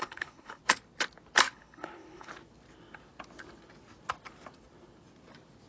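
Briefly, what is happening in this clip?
Handling noise from a Mak 90 AK-pattern rifle and its magazine: a run of sharp metallic clicks and clacks.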